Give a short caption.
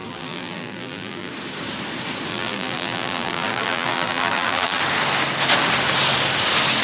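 1980 Holden Commodore with its 2.85-litre six-cylinder engine driving on a dirt road.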